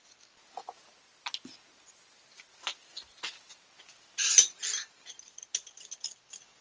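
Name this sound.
arc welder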